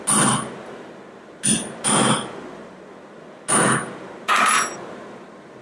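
Hammer blows on a dapping punch seated in a metal dapping block, doming a small silver flower cut-out into a cup: six sharp metallic strikes with a short ring, coming in three pairs of a lighter tap followed by a harder blow. A faint soft knock near the end.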